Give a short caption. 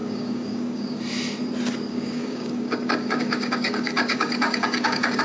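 A scratch-off lottery ticket being scratched.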